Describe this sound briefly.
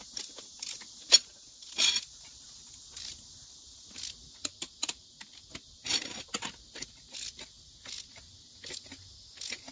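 A long torque wrench and socket working the steel lug nuts on a motorhome's aluminium rear wheel, giving irregular sharp metallic clicks and short runs of rapid ratcheting as the nuts are tightened one after another.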